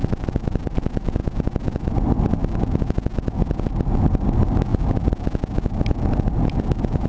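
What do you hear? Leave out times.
Wind buffeting and road noise through open car windows, a steady low rumble with a pitter-patter flutter.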